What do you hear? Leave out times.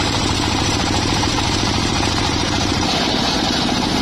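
Homemade belt-driven circular saw bench running steadily, its engine and spinning blade cutting acacia wood. The sound shifts several times as the cut changes.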